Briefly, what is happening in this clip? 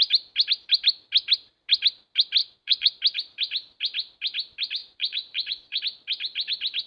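Caged decoy songbird calling in short, sharp chip notes.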